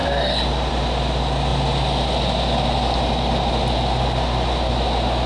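Steady low hum with an even hiss underneath: the recording's background noise, with no other sound standing out.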